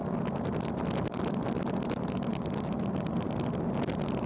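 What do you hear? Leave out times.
Steady rush of wind over an action camera's microphone on a road bike descending at about 30 mph.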